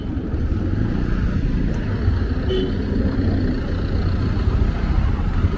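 Road traffic: engines of trucks, auto-rickshaws and motorbikes running in a steady rumble, with a brief horn toot about two and a half seconds in.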